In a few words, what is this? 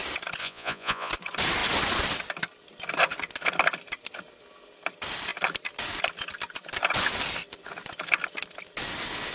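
welding arc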